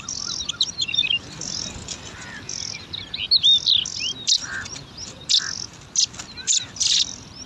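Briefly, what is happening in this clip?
Brown prinia nestlings begging for food.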